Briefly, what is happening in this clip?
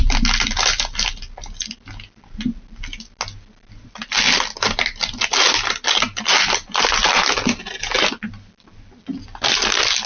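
Foil trading-card pack wrapper being torn open and crinkled by hand, in three spells of rustling with short pauses between.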